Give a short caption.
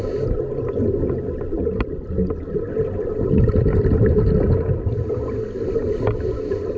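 Scuba diver breathing through a regulator underwater.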